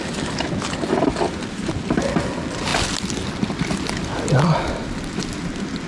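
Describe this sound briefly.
Gloved hands rustling dry brush and twigs, with scattered knocks and clicks against a wooden mink box as a 120 Conibear body-grip trap is set inside it.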